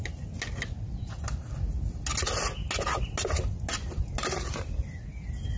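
A metal spoon scraping and clinking against the inside of a metal camping pot while food is spooned out: a few sharp clinks, most of them between about one and a half and four and a half seconds in.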